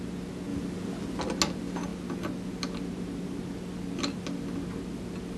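A few light metallic clicks and taps from a galvanized steel messenger clamp and stranded steel messenger wire being handled, a cluster in the first half and a pair a little later, over a steady low hum.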